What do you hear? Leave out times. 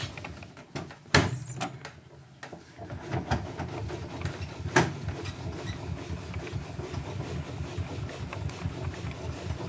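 Foot-pumped player piano running before its first notes.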